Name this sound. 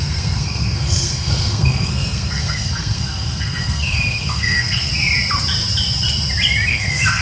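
bird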